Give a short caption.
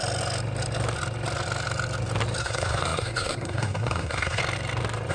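Scroll saw running and cutting through stacked wood: a steady motor hum under the rasp of the reciprocating blade.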